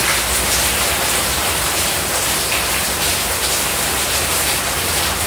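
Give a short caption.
Heavy rain falling steadily into a tiled courtyard, an even hiss with scattered splashes, and water pouring off the roof edge.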